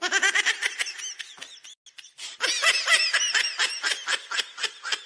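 High-pitched laughter in quick pulses, in two runs with a short break about two seconds in, the second run fading toward the end.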